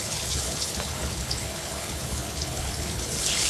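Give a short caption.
Stuffed puran puris deep-frying in hot oil, a steady sizzle that swells and eases, with a few faint clicks.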